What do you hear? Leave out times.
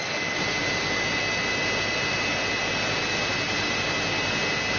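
Jet engine of a jet-powered Kenworth drag truck running in place: a loud, steady rush with a high whine.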